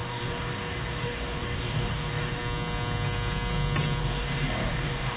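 Electric hair clippers running with a steady buzz while trimming the hairline around a man's ear.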